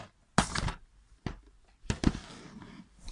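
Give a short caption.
Plastic DVD cases being handled: a few sharp clicks and knocks.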